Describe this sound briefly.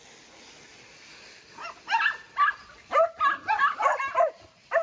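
Several dogs barking and yapping in quick overlapping runs.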